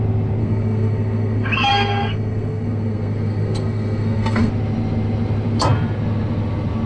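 Combine running while unloading grain into a grain cart, heard as a steady low drone inside the cab. About one and a half seconds in there is a short chirping tone, and later two sharp clicks.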